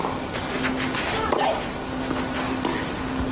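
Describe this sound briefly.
Tennis rally on a clay court.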